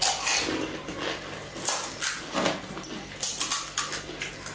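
Crisp, hollow pani puri shells being cracked open with fingers: a run of irregular sharp crackles, some single and some in quick clusters.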